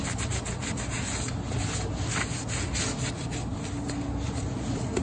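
Cloth rag rubbing over a furnace inducer motor part, wiping the dust off in quick, irregular scrubbing strokes.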